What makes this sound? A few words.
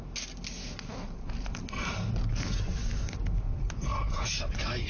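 car engine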